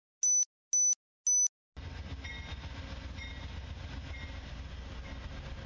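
Three short high beeps about half a second apart. Then, from about two seconds in, Amtrak GE P42DC Genesis diesel locomotives heading a bilevel passenger train roll slowly past with a steady low engine rumble. A faint high tone repeats about once a second and dies away.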